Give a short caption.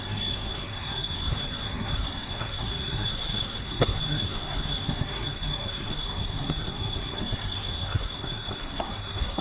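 A steady high-pitched whine held on one pitch throughout, with faint scuffs and taps of footsteps on stone steps beneath it.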